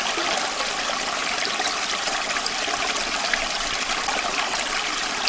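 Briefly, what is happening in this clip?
Steady running water, trickling evenly with no breaks.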